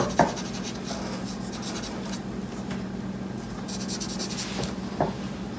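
Felt-tip marker rubbing on paper in small strokes, colouring in dots, faint and scratchy, with a brighter run of strokes about three and a half seconds in. A faint steady low hum lies underneath.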